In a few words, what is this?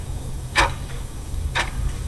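clock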